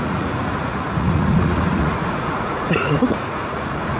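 Severe thunderstorm wind and heavy rain giving a steady, dense rushing noise, with a short clatter about three seconds in.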